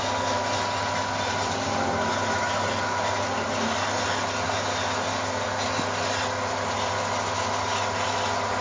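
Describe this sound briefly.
A steady mechanical hum: a constant low drone with a thin, faint whine above it.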